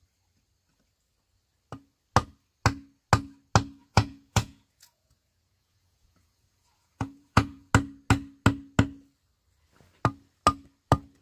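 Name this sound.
hammer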